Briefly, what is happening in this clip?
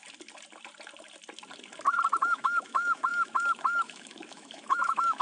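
Zebra doves (perkutut) calling.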